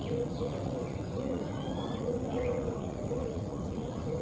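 Outdoor ambience of birds calling and chirping, including a short call repeated about twice a second and a brief rising whistle, over a steady high insect drone.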